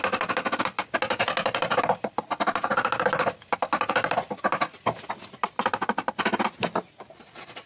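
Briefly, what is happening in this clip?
Wood carving chisels cutting into a wooden panel: light scraping and scattered taps of a hand-pushed chisel.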